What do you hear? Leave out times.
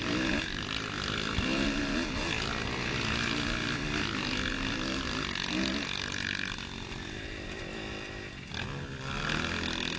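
Off-road dirt bike engine under load on a steep uphill trail climb, its revs rising and falling as the rider works up the slope.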